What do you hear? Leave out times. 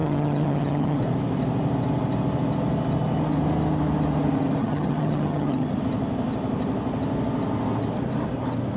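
Freightliner Cascadia semi-truck's diesel engine running under load while pulling a fully loaded trailer, heard from inside the cab. It is a steady drone whose pitch shifts a little now and then.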